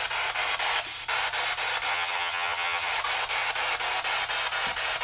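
Spirit box sweeping through radio stations: a steady hiss of radio static chopped into an even, rapid pulse several times a second as it jumps from channel to channel.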